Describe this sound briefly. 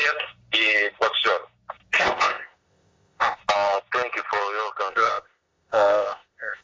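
Speech only: a person talking over a telephone conference line, in phrases broken by short pauses.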